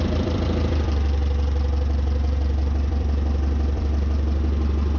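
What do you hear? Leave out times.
Clark forklift's Waukesha D155 engine running at idle with a strong, steady low hum.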